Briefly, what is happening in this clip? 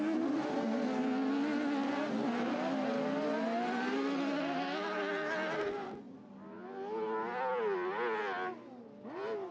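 Autocross racing cars and crosskart buggies at full throttle, their engines revving high and falling back in pitch through gear changes and corners.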